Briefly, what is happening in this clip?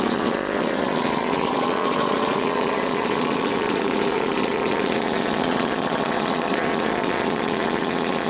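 Small air-cooled single-cylinder bike engine running steadily on the bench at a speed held by its flyweight governor, warming up toward operating temperature.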